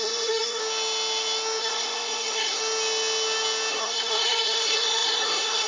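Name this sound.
router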